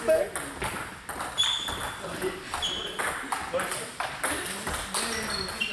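Table tennis balls being struck by bats and bouncing on tables at several tables at once: a steady scatter of irregular sharp clicks, some with a brief high ping.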